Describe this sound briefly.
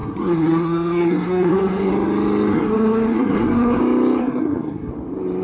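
Chevrolet Camaro SS 6.2-litre V8 running with a steady deep rumble.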